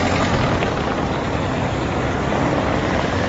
Saint-Gilles, Belgium - St Gilles
A lot of traffic passing over cobble-stone paving. I documented the nice sonic textures with Audio Technica BP4029 on wide stereo setting with FOSTEX FR-2LE. Nice.
20 June, ~16:00